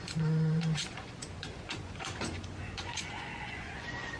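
A rooster crows briefly in the first second. Then come scattered light clicks and taps of a hand tool on the pit bike's engine.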